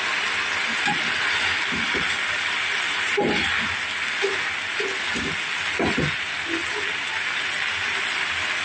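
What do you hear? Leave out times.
Shrimp curry sizzling in a pan with a steady hiss.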